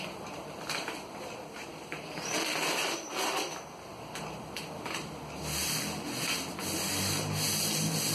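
Self-adhesive contact paper crackling and rustling as the sheet is laid onto a cabinet door wetted with detergent water, with a louder rustle about two and a half seconds in. From about five and a half seconds in, hands rub steadily across the sheet, smoothing it flat.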